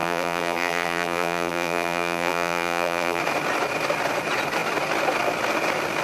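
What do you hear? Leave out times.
Sanriku Railway 36-200 series diesel railcar running along the line, heard from the cab and sped up fivefold, so the engine and wheel noise come out as a fast, high, buzzing whirr.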